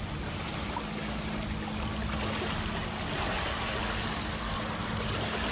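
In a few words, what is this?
waves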